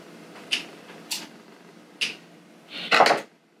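Scissors snipping through gathered fabric: three short, sharp cuts spaced about half a second to a second apart, followed by a longer, louder rustle near the end.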